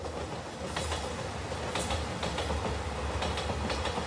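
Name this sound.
train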